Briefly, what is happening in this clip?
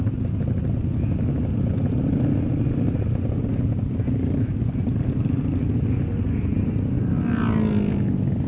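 Supermoto motorcycle being ridden, its engine running steadily.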